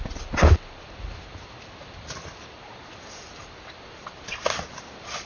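A GOTO double self-inflating camping mat being rolled and handled on a tent floor. There is a heavy thump under a second in as it is pressed down, then quieter fabric rustling and a few light knocks near the end.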